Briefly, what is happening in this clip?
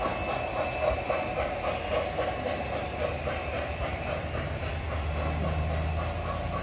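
Model trains rolling on the layout's track: running noise of the wheels and motors.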